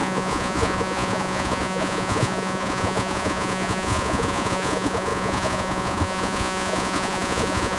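Sightseeing cruise boat under way: a steady engine drone that swells and drops every second or so, under a constant hiss of water and wind.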